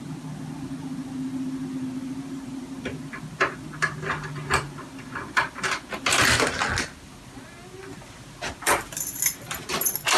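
Keys jangling and clicking at the door lock, then the latch clicking as a door swings open. Under the first half runs a low steady hum that stops about four seconds in.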